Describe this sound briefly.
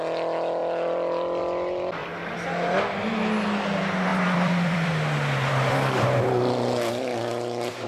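Mini Cooper JCW race car's four-cylinder engine revving hard up the hill. Its pitch climbs and drops sharply at each upshift.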